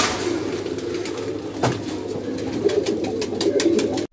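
Domestic pigeons cooing, several birds overlapping in a continuous low cooing, with a few faint clicks. The sound cuts out for an instant near the end.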